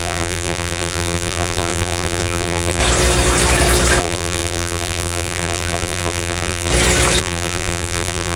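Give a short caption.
Tap water running steadily into a sink.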